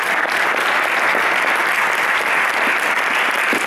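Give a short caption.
Audience applauding.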